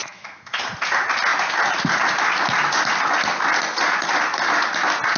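Audience applauding, starting after a short hush and building about half a second in into steady clapping.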